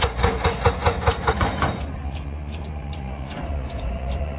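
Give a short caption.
An engine running at idle.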